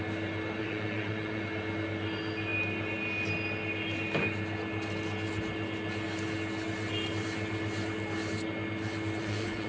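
Electric fan running steadily: a low hum with a faint high whine above it, and one light tick about halfway through.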